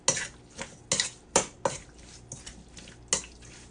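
Metal spoon stirring seasoned steak in a stainless steel mixing bowl, clinking sharply against the bowl's side at irregular moments, about half a dozen times, with soft scraping in between.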